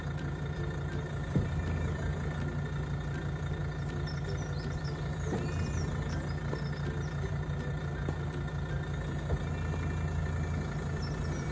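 Steady low mechanical hum of a Pilot motorhome's automatic hydraulic levelling system at work, deepening from about a second in until about eleven. Two short knocks come about one and nine seconds in.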